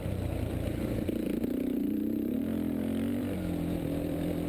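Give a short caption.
Yamaha Warrior 350 quad's single-cylinder four-stroke engine running hard under throttle, its pitch climbing and dropping back again and again as the rider accelerates, shifts and backs off.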